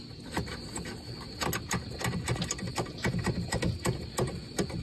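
Ratchet on a long 10 mm socket clicking in quick, uneven strokes as a nut is run down onto a ground stud.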